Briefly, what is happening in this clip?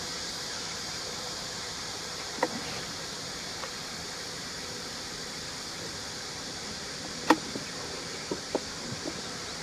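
Steady, high-pitched chorus of night insects such as crickets.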